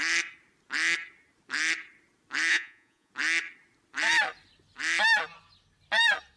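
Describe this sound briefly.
Duck quacking.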